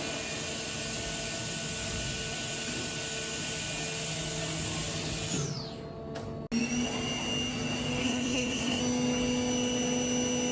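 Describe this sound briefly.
CNC machining centre milling stainless steel with a four-flute WIDIA WCE4 solid carbide end mill: a steady high-speed spindle and cutting whine.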